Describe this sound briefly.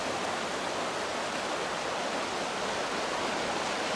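Shallow river water rushing over a stony riffle: a steady, unbroken rush.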